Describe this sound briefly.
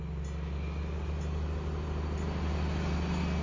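DB class 218 diesel-hydraulic locomotive hauling Intercity coaches approaches, the deep drone of its V12 diesel engine growing steadily louder as the train nears.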